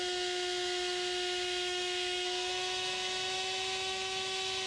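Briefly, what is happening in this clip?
Brushless drone motor spinning a propeller fitted with a 3D-printed guard ring, held at part throttle, about 50%.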